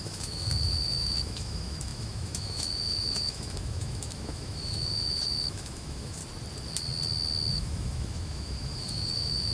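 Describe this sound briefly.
Insects singing.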